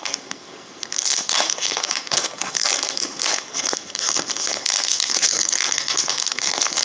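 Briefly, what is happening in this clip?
Yu-Gi-Oh booster pack's foil wrapper crinkling and being torn open by hand.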